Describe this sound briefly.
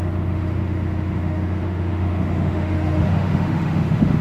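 Narrowboat's diesel engine running steadily at cruising pace, a low hum.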